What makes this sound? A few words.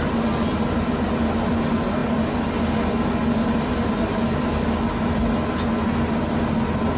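wok ladle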